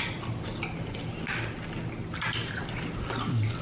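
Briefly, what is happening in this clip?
Wet eating sounds: sauce-covered prawn shells being peeled and pulled apart by hand, with chewing. A few sharp clicks and crackles stand out.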